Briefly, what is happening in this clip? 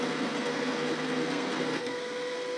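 Photocopier-scanner running with a steady motor whine.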